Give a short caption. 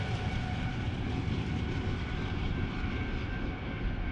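Double-stack container freight train passing at speed: a loud, steady rumble of wheels on rail.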